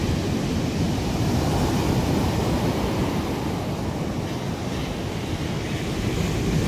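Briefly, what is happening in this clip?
Black Sea storm surf breaking and washing up a sandy beach.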